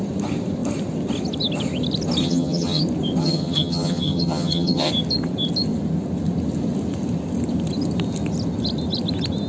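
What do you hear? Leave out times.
A cat eating from a plastic bowl close by.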